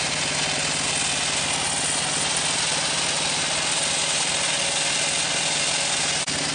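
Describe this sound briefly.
Band sawmill running steadily as its blade cuts lengthwise through a large log: a continuous machine hum and drone.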